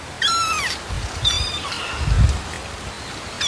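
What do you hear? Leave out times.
Month-old kittens mewing: about five short, faint, high-pitched mews, each falling in pitch, with soft rustling of fur on the blanket between them.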